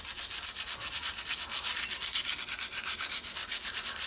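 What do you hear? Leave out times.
Electric toothbrush buzzing as it brushes teeth coated in charcoal toothpaste.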